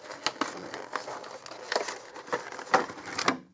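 Stiff clear plastic packaging insert being handled and pulled apart, giving irregular crackles and clicks.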